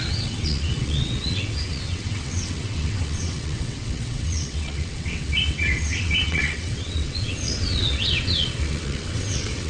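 Birds chirping and calling on and off, short high chirps and quick falling notes, over a steady low rumble.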